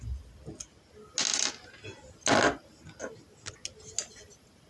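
Two short clatters about a second apart, followed by a few faint clicks. They come from small hard parts and tools being handled and knocked against a wooden tabletop while an LED bulb's driver circuit board is worked on.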